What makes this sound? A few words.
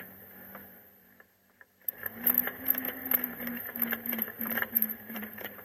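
camera housing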